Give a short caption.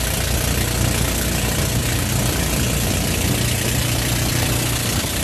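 Outrigger pumpboat's engine running steadily under way, a loud low drone with a steady hiss over it.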